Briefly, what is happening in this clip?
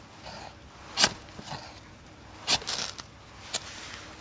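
Firewood being split and broken up by hand: irregular sharp knocks and cracks with splintering, tearing sounds of wood fibre between them.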